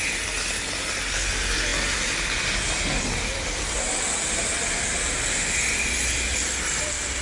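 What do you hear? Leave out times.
Rain falling on a city street, a steady hiss, with road traffic going by as low rumbles that swell and fade.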